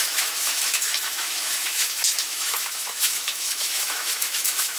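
Light crackling and scattered small clicks of gloved hands rubbing and handling slabs of raw pork fat (salo) with salt and spices, with one sharper click a little over two seconds in.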